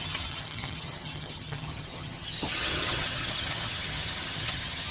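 Marinated meat sizzling on the hot wire grate of a charcoal barrel grill as pieces are laid on with metal tongs. The steady hiss eases a little, then swells again about two and a half seconds in, with a few light clicks.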